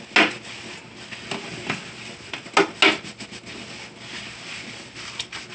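Wet hands squishing shampoo through soaked locs and rubbing the scalp, a soft wet handling sound. A few sharp clicks stand out, the loudest about half a second in and two close together near the three-second mark.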